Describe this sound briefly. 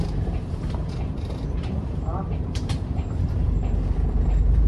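City bus running on the road, heard from inside the cabin: steady engine and road rumble.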